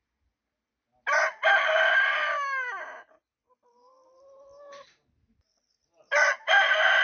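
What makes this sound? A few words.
rooster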